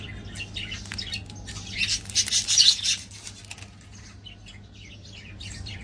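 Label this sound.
candy wrapper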